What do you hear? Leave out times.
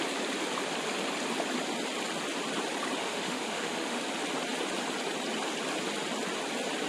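Shallow river running fast over stones, a steady rushing of water.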